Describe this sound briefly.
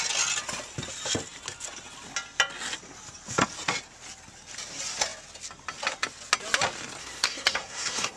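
Handmade clay roof tiles clinking and knocking against one another, with scraping, as they are handled and stacked: many short, sharp, irregular strikes.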